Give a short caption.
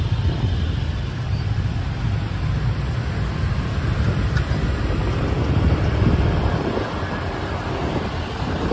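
Dense city traffic of motorbikes and scooters, a steady low engine and road rumble heard from among them while riding.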